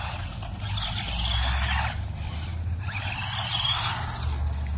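Helion Animus 18TR RC truggy's small electric motor and gears whining at full throttle in two loud bursts, the pitch rising and falling as the truck speeds up and slows on concrete.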